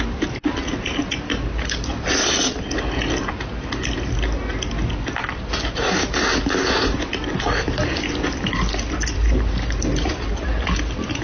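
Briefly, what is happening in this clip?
Close-miked eating of saucy noodles.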